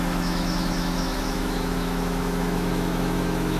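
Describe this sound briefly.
Ambient drone of sustained low held chords that shift slowly in pitch.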